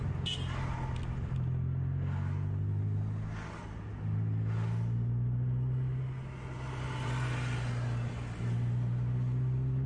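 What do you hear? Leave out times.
Bus diesel engine heard from inside the cab, pulling hard. Its note climbs, breaks off at gear changes, sinks as the throttle eases, and climbs again. A few passing whooshes come as lorries go by close alongside.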